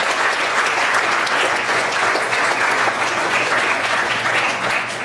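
Audience applauding steadily, a dense patter of many hands clapping, which cuts off suddenly near the end.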